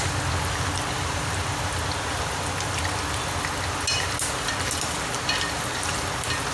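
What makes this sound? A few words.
frying oil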